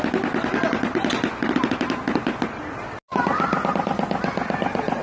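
Shoebill clattering its bill, slapping the upper and lower mandibles together in rapid hollow claps at about ten a second, like a machine gun. It comes in two long runs with a brief break a little past halfway.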